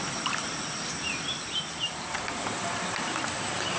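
Insects chirring in a steady high-pitched drone that grows a little louder about halfway through, with a few faint clicks over it.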